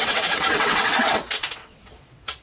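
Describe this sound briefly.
Crackling and snapping of a thin plastic covering as it is peeled off a wooden broom handle.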